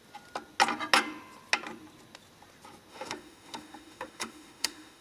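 Pliers working a split pin out of a castellated nut on a John Deere two-cylinder tractor's clutch adjusting bolt: scattered sharp metallic clicks and scrapes, busiest about a second in, with single ticks after.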